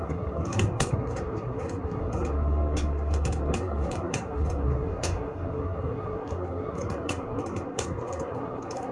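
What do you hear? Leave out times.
Scissors cutting through several layers of folded fabric: a run of short, irregularly spaced snips as the blades close.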